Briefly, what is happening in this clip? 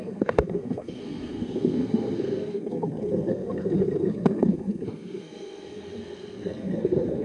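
Scuba diver's breathing heard underwater.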